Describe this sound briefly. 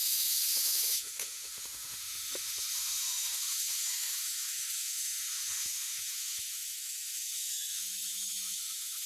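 KATO N-gauge KiHa 82 series model train running on its track: a steady high hiss of wheels and motor.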